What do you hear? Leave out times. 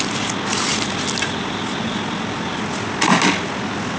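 A brush scraping, stirring and pressing a thick, gritty paste of Holi colour powder and sand against a steel bowl, with irregular clicks and knocks on the metal.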